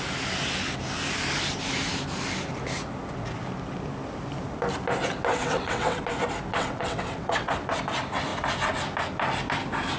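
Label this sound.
chalk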